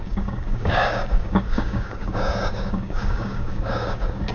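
A man breathing heavily through the mouth, a breath roughly every second, from the effort of walking uphill while carrying a longboard. A low steady rumble runs underneath.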